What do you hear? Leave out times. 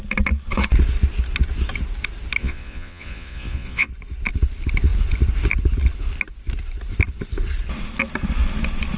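Skiing in powder snow filmed on an action camera: wind buffeting the microphone as a steady low rumble, skis hissing through the snow, and frequent sharp clicks and knocks from the camera's handheld mount.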